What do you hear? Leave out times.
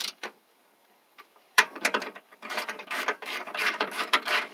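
Hand ratchet wrench clicking as it is swung back and forth to run bolts into a minivan's radiator core support. The fast clicking comes in three long spells, with pauses and a few single clicks between.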